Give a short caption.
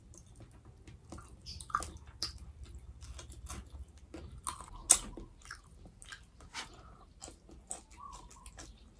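A person chewing and eating fried fish with the fingers close to the microphone: faint, irregular crunches, lip smacks and wet mouth clicks.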